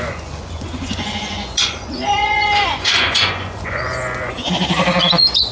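Zwartbles sheep bleating, several separate calls from different animals, one of them buzzy and wavering. A few sharp clicks come around the middle, and a bird chirps near the end.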